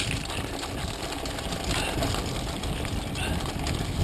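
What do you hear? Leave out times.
Mountain bike descending a rough dirt trail at speed.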